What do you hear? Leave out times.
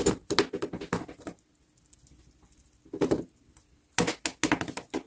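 Handwork on model-scenery material: irregular bouts of scraping, rustling and small knocks.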